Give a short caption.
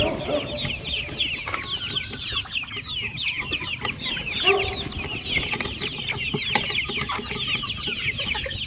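A flock of young free-range chickens peeping and clucking: many short, high, falling chirps without pause, with a few lower clucks now and then.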